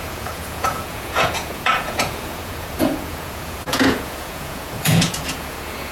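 Irregular small metallic clicks and taps from hands and a screwdriver working on the needle-bar mechanism of a Chaika-134A sewing machine, about eight in all, the loudest a little past halfway.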